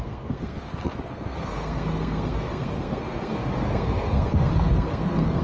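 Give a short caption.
Deutz DX 130 front-wheel-assist tractor's air-cooled diesel engine running as the tractor drives slowly, with wind buffeting the microphone.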